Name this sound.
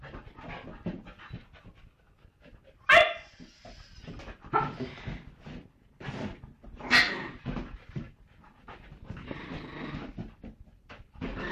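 dog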